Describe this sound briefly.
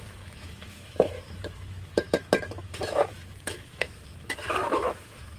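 Sliced onions with whole spices frying in hot mustard oil, sizzling, while a spoon stirs and scrapes the pot with many sharp, irregular knocks and clicks.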